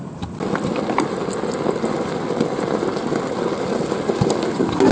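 Thin-sliced steak bubbling and sizzling in its juices and Worcestershire sauce in a hot Ninja Foodi ceramic pot: a steady crackling hiss. A couple of sharp clicks come near the end.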